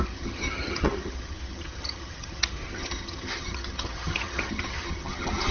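A person chewing a mouthful of spicy instant noodles, with a few light clicks of chopsticks against a glass bowl.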